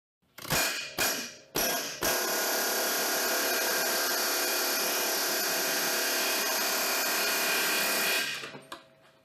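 Pneumatic air hammer with a long chisel bit cutting off a strut bolt. It gives three short bursts of rapid hammering, then one loud steady run of about six seconds before it stops.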